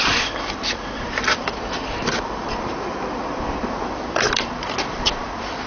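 Light handling noises: scattered small clicks and rustles, with one sharper double click a little over halfway through.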